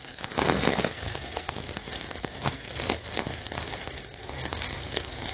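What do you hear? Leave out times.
Flux-core wire-feed welding arc on steel pipe, running steadily through a fill pass with .045 flux-cored wire: a dense, hissing crackle full of small irregular pops from spatter.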